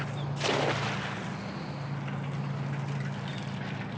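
A thrown cast net lands on the water with a brief splash about half a second in, fading within half a second. A low steady hum runs underneath.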